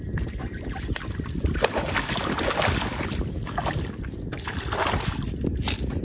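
Wind buffeting the microphone: a steady low rumble, with a couple of brief hissing gusts.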